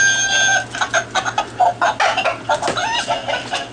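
A rooster's crow trails off in the first second, followed by a run of short, choppy clucking calls and sharp clicks.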